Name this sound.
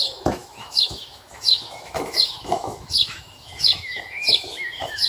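bird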